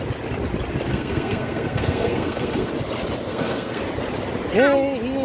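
Wind buffeting the phone's microphone with rumbling engine and road noise while riding a two-wheeler in traffic. About four and a half seconds in, a man starts singing, holding wavering notes over the noise.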